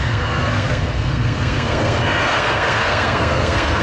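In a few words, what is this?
jet engine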